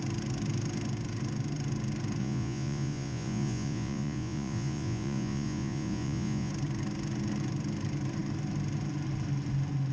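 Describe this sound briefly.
Snowdog tracked snow tractor's single-cylinder petrol engine running at a steady speed while the machine travels over snow, with small rises and dips in engine speed.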